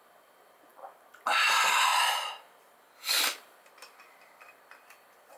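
A man's loud breathy exhale after a swallow of liquor, starting suddenly about one and a half seconds in and fading over about a second, then a second shorter exhale.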